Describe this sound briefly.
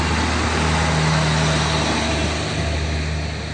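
NE 81 diesel railcar passing close by on departure.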